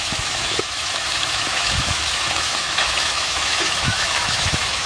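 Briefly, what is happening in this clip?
Chicken wings deep-frying in hot soybean oil, a steady sizzle with irregular crackles and pops.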